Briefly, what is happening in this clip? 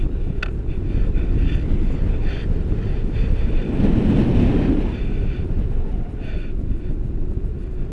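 Airflow buffeting a stick-mounted camera's microphone in paraglider flight: a steady, loud rumbling wind noise.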